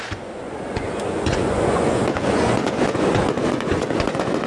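Fireworks display: aerial shells bursting in a rapid salvo, a dense run of sharp bangs and cracks that starts about a second in and keeps on.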